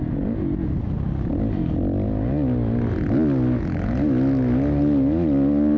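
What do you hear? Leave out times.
Dirt bike engine heard from the rider's own onboard camera, revving up and falling off again and again as the bike accelerates, shifts and brakes through a motocross lap.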